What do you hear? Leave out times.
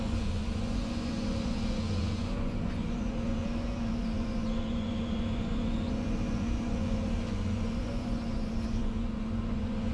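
Tractor engine running steadily as the front loader works, its note dipping slightly now and then under load.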